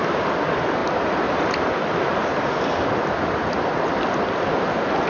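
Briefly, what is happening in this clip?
Steady rush of a trout stream running high, the current flowing fast around the wading angler.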